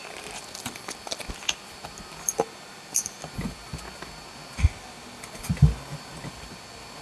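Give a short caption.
Sparse, faint clicks and soft knocks.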